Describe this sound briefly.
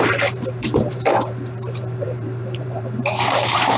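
Hockey card box opened and its wrapped packs handled and torn open: a run of crinkles, taps and crackles.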